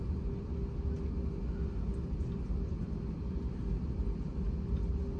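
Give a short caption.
Airbus A321-231's IAE V2500 turbofan engines running steadily, heard from inside the passenger cabin: a low rumble with a steady hum and no change in pitch.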